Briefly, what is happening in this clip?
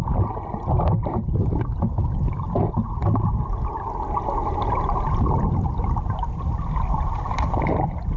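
Underwater sound of a river current heard through a waterproof camera housing: a muffled, steady low rush, with a few sharp clicks.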